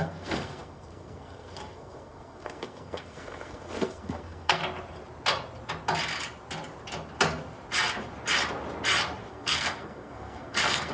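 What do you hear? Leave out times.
Ratchet wrench worked back and forth to tighten a nut on a bolt: a short rasping run of clicks on each backswing.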